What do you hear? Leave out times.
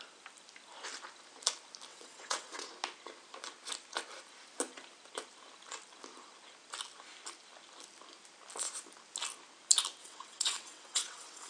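A person chewing and biting chicken curry and rice, eaten by hand: irregular sharp mouth clicks, several close together at times, as the food is chewed and meat is bitten off the bone.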